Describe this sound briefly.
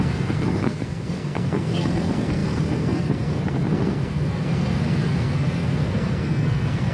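A fireworks display going off: a dense, continuous rumble of booms with many sharp pops and crackles running through it.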